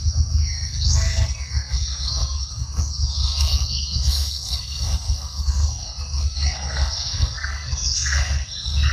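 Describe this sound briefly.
Forest ambience: a steady high insect drone with scattered short chirps and squeaky animal calls over a low rumble.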